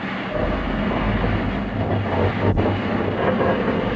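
A steady low rumble with hiss, and a low hum that comes in about half a second in.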